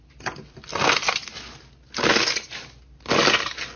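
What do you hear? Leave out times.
Hands pressing and squishing slime, making sticky crackling and popping in separate bursts.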